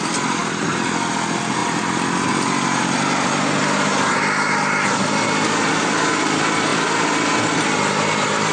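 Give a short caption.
Kubota B6200D compact tractor's diesel engine running steadily under load while pulling a trailer uphill over ploughed ground.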